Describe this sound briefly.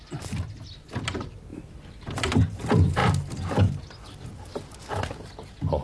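Wooden wall panel of a hidden cupboard knocked, pushed and rattled as it is worked open by hand.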